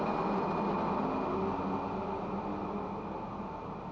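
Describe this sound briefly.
NS class 1700 electric locomotive pulling away with a train of double-deck coaches.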